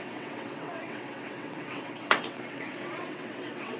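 A single sharp click or knock a little past two seconds in, over quiet room noise and faint talk.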